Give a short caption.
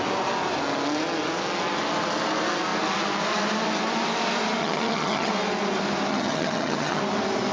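A pack of midget race cars racing on a dirt oval, many engines revving at once, their pitches rising and falling and overlapping as the cars go round.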